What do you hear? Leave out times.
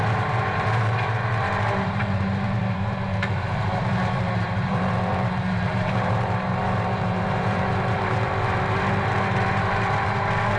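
Toyota race car's engine heard from inside the cabin, running hard under racing load at fairly steady revs.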